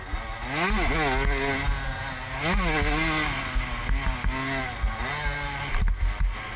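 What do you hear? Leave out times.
Dirt bike engine revving hard and easing off over and over as it accelerates, shifts and slows around a motocross track.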